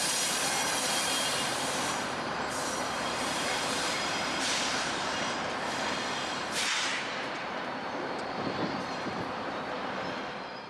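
Wheels of a VIA Rail passenger train, drawn by P42 Genesis diesel locomotives, squealing as it rolls along curving yard track, with high squeal tones over a steady rumble. There are two brief louder squeals about four and a half and six and a half seconds in. The sound slowly fades as the train moves away, then cuts off near the end.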